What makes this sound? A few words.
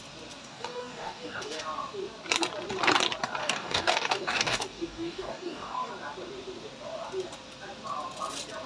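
dry noodles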